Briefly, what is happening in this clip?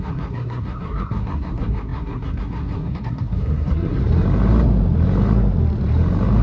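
Still forklift engine being cranked on the starter with a rapid, even beat.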